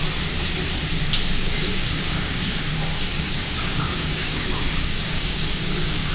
stolzembourg, old copper mine, water dripping
The sound of dripping water inside a side drift of the mine. - La mine de cuivre - De Kuipermijn
Stolzemburg, alte Kupfermine, Wassertropfen
Das Geräusch von tropfendem Wasser in einem Seitenteil der Mine.
Stolzembourg, ancienne mine de cuivre, eau qui goutte
Un bruit d’eau qui goutte dans une galerie latérale de la mine.
Project - Klangraum Our - topographic field recordings, sound objects and social ambiences